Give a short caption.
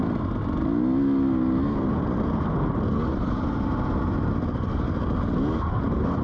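KTM 300 two-stroke enduro dirt bike under way, the engine repeatedly revving up and dropping back as the rider works the throttle over the trail.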